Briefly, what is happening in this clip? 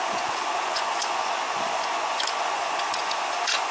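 Wooden toy train wagons being handled on wooden track: a few light clicks and ticks over a steady hiss.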